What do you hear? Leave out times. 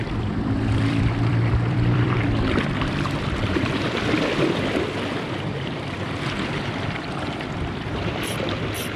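Small sea waves washing and splashing against shoreline rocks, a continuous rushing and sloshing that swells and eases.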